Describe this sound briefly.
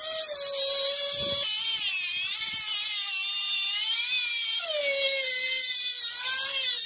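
A handheld rotary tool with a small grinding stone runs against a steel blade, its whine rising and falling in pitch as it bears on the metal.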